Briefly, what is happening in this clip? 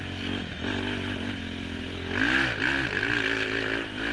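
Dirt bike engine revving up and down as it is ridden hard over rough ground.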